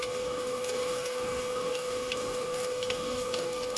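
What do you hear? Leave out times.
A steady hum carrying a constant mid-pitched tone, with a few faint pops from wheat gluten frying in oil in a wok.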